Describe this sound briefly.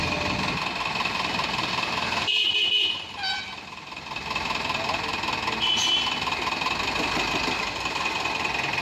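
Street traffic by a roadside bus stop.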